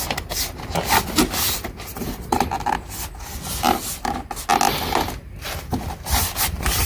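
Handling noise: irregular rubbing, rustling and light clicks as a methanol hose is worked and tucked into place along the car's trim by hand.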